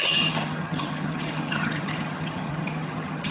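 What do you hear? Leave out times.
Water splashing and dripping in a stainless steel basin as hands wash a newborn baby monkey.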